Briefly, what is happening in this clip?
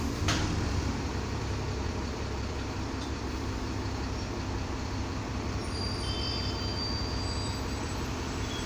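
Diesel engine of an ex-London Alexander ALX400 double-decker bus running steadily, heard from inside the lower deck.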